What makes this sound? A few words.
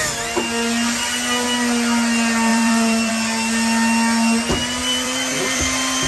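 electric sander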